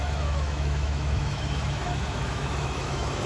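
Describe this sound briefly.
1993 Ford Thunderbird's 5.0-litre V8 idling steadily with the hood open, a fairly quiet idle.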